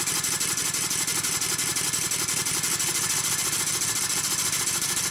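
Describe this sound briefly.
Single-cylinder lawn mower engine, converted to run on compressed air and fitted with a muffler, running steadily as a fast, even stream of exhaust pulses.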